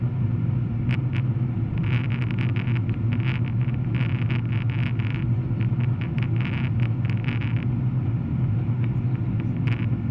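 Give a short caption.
Boeing 777-300ER cabin noise in flight: the steady, loud drone of the GE90 engines and rushing airflow, with a deep hum underneath.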